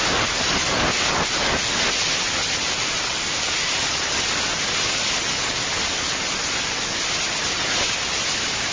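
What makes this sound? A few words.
static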